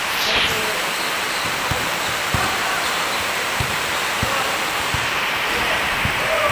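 Steady hiss of rain on a corrugated metal roof, with basketballs bouncing on a concrete court now and then as dull thuds.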